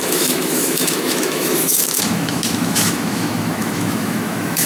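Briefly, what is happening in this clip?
Paper and plastic packaging being handled by hand: short crinkles and rustles several times, over a steady low hum.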